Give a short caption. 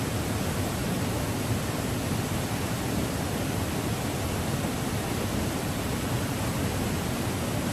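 Waterfall: falling water making a steady, even rush of noise.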